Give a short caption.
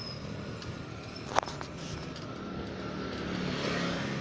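Riding noise from a mountain bike picked up at the handlebars: wind on the microphone, knobby tyres rolling on rough concrete and the bike rattling over cracks.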